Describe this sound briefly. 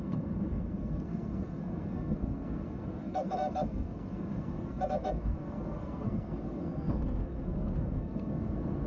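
Road traffic rumbling steadily, with vehicle horns honking.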